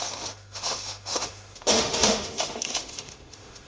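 Aluminium foil crinkling as it is crimped down around the rim of a roasting pan, with a louder burst of handling noise about two seconds in.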